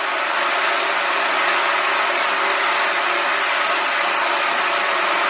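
Steady, even background noise in a parrot room, with no bird calls.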